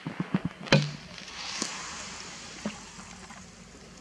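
Young macaques slurping water from a plastic plate: a few quick wet clicks in the first second, then a soft hissing slurp for a couple of seconds, with odd clicks after.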